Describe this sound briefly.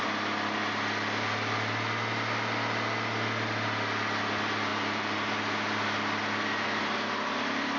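Wood-gas-fuelled 4.1-litre Chevrolet straight-six engine running at a steady speed while it drives an alternator, with a thin high whine above the engine note. The speed is being held so the alternator puts out a steady 49.5 hertz.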